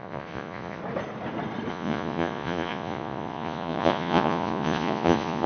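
Blackpool Standard 147, a 1924 double-decker electric tram, rolling close by on its rails. The running noise grows louder over a steady hum, and from about two-thirds in there are several sharp clacks.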